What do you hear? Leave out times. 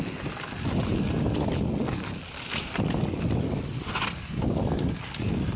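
Mountain bike riding down a rocky dirt singletrack, heard through an action camera.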